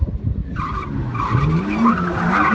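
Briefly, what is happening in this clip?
Nissan C33 Laurel's turbocharged RB25DET straight-six revving up and down through a drift, with its rear tyres skidding.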